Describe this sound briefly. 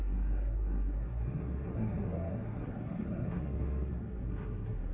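Mercedes-Benz Unimog U1400's six-cylinder diesel engine working under load while the truck pushes snow with its front plow, the engine note stepping up and down a few times as the load changes.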